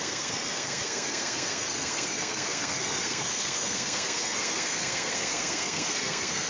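Waterfall cascading over rocks: a steady, unbroken rush of white water.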